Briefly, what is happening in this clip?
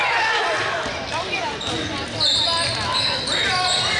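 A basketball bouncing on a hardwood gym floor a few times.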